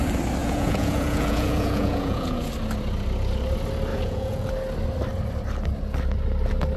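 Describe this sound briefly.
A Ford compact sedan's engine running as the car drives through a shallow stream, its tyres throwing up water in a steady splashing rush.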